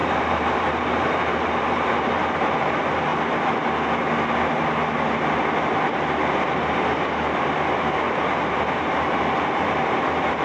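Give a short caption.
Korail Gyeongchun Line electric train running, heard from inside the carriage: a steady rumble of wheels on rail with a low hum underneath.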